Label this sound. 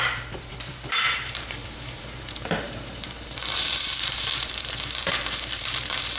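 slotted spoon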